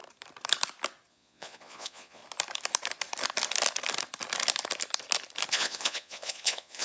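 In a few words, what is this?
plastic packet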